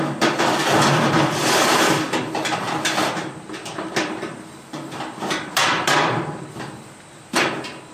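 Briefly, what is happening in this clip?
Steel pipes knocking and clattering against each other and a steel toolbox as a pipe frame is handled and clamped together.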